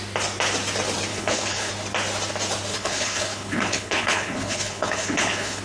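Chalk writing on a blackboard: irregular short scratches and taps as the letters are stroked on.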